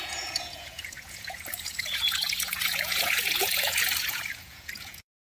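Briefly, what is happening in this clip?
Shallow lake water splashing and sloshing in irregular bursts as a large carp is released by hand from a floating retention sling and swims off.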